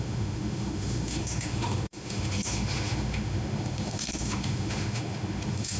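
A few faint short crunches and taps, spaced irregularly: a knife cutting fresh red chillies in half and the pieces dropping into a steel mixer jar, over a steady low hum.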